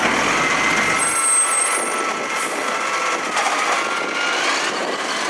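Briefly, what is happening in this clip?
Side-loader garbage truck working at the kerb: engine and hydraulics running with a whine that shifts in pitch as the lifting arm works, broken by repeated short hisses of the air brakes.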